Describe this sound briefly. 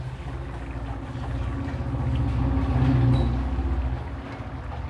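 Metal spatula stirring and scraping a thick, bubbling curry in a metal kadai.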